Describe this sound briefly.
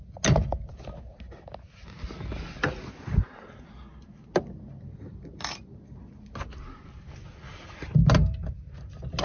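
Hands working among metal parts at a car's clutch and brake pedal box: scattered clicks, light knocks and small metal rattles.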